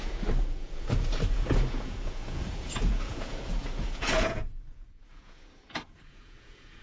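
Wind noise and scattered clunks and knocks from someone climbing into a tractor cab, then the cab door shuts with a loud bang about four seconds in, cutting off the wind. A single click follows in the quiet, closed cab.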